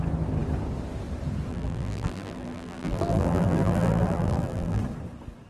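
Airboat engine and air propeller running with a steady drone and rushing noise. It swells louder about three seconds in, then drops away near the end as the boat slows.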